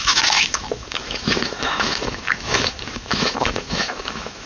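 A crisp green apple bitten into with a loud crunch about half a second in, followed by crunchy chewing: a run of small crunching clicks.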